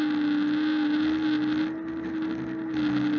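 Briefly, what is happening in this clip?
Loader engine running steadily under work.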